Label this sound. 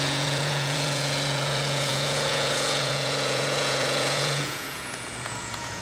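tractor engine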